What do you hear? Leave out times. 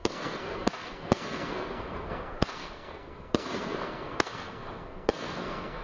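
A 20-shot Funke Gold-Blue Variations firework cake firing in sequence.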